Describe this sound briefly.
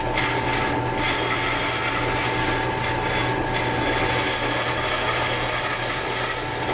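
Bandsaw running steadily, its blade cutting a small piece of wood fed by hand, with a constant hum under a hiss from the cut that swells and fades as the wood is pushed through.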